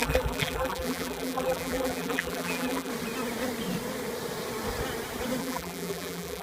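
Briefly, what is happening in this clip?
Steady low hum of a honeybee colony massed on the comb inside an opened hive.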